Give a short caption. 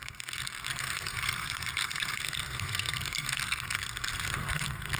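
Irregular crackling and clicking over a low rumble, picked up by a helmet-mounted GoPro during a chairlift ride.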